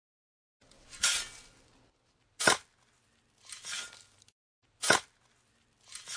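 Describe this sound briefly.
A tiny hand-held scoop digging into a sand pile and tipping sand onto a miniature trolley bed: four short gritty scrapes alternating with three sharp taps, with silence between them.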